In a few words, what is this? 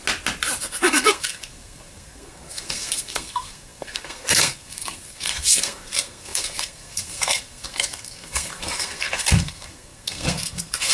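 cellophane wrap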